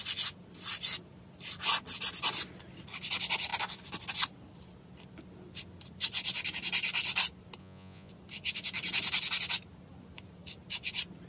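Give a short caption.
Hand nail file rasping against long acrylic gel (polygel) nail extensions, in irregular runs of scratchy strokes with short pauses between them.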